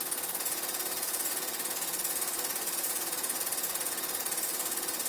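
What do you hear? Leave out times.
Film projector running: a steady mechanical whir and clatter from its film-advance mechanism, heard throughout the transfer of the old silent game film.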